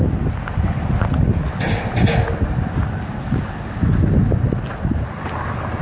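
Wind blowing across the microphone: a low, uneven noise that swells and drops in gusts.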